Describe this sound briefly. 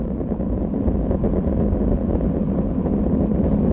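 Steady low rush of wind buffeting a bike-mounted camera's microphone, mixed with tyre and road noise, while cycling along a road at speed.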